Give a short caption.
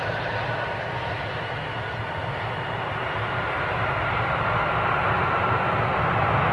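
Airbus A320 jet engines on the landing rollout, just after touchdown.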